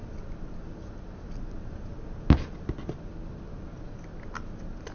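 Small handling noises from a clear green glitter slime ball and its clear plastic case. There is one sharp plastic click about halfway through, a smaller one just after, and a few faint ticks near the end.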